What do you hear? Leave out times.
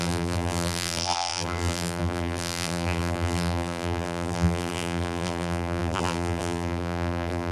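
Hands working salad ingredients on a china plate.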